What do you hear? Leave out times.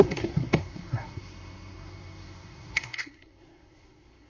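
Metal parts of an impact wrench's hammer mechanism being handled: a few sharp clicks and clinks.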